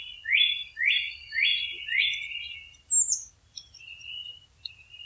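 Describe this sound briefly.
A small songbird calls over and over in a quick series of short falling chirps.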